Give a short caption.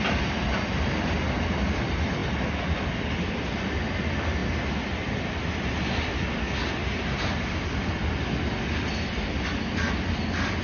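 Freight train of flat wagons passing at speed with a steady rolling rumble of wheels on rail.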